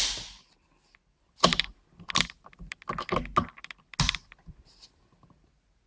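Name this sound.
air rifle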